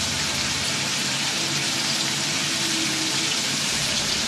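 Flour-coated chicken wings deep-frying in a wok of hot oil: a steady bubbling sizzle.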